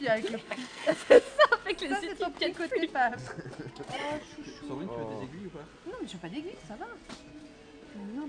Maintenon, France - Supermarket
Recording of the clients in the supermarket just before Christmas.
24 December 2016